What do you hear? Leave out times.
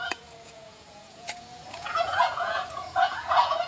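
Backyard poultry calling.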